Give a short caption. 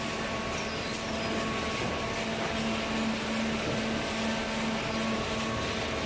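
Hydraulic waste-paper baler and its feed conveyor running: a steady machine hum with a constant low whine.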